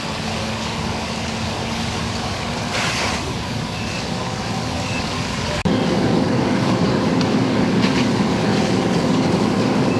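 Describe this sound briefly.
Fire engine running steadily at the pump, a constant drone under the rush of burning and spraying hose water.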